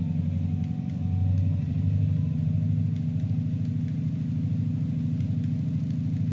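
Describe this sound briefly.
Simulated diesel locomotive engine sound from a SoundTraxx SurroundTraxx system, played through computer speakers with a subwoofer, running steadily.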